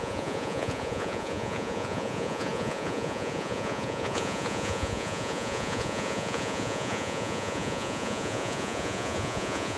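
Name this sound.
water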